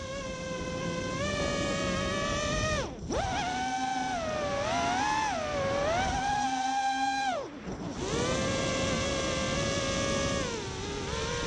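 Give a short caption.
Brushless motors (Emax RS2205 2300kv) spinning 5-inch 3D props on an FPV racing quad, a high whine that rises and falls in pitch with the throttle.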